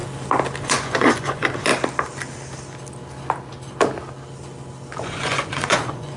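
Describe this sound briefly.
Scattered light taps, clicks and brief rustling as small objects are handled and set down on a tabletop, over a faint steady low hum.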